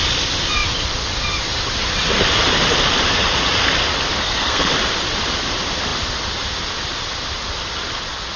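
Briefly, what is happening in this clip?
Evening outdoor ambience.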